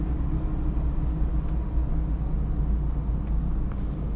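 Steady low road and engine rumble inside the cabin of a moving kei van.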